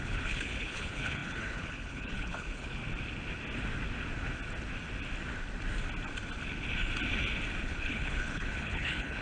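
Steady wind buffeting the microphone, with choppy sea water washing against the rocks underneath.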